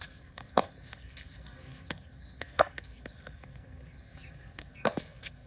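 Cricket ball thrown down onto a concrete net pitch and struck by the bat: three sharp knocks about two seconds apart, the last followed by a couple of smaller knocks.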